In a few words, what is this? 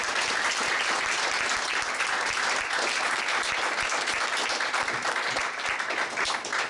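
applause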